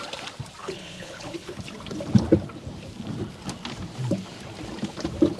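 Water lapping against the hull of a small boat, with a few soft knocks and handling noises as a mesh burley bag is lowered over the side and its string tied off at the rail.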